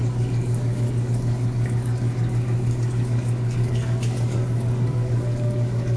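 Aquarium pump running with a strong steady low hum that pulses quickly and evenly, over a hiss of moving, bubbling water.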